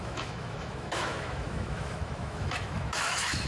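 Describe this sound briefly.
Skateboard wheels rolling and rumbling over the ground, with several sharp clacks of the board striking the ground.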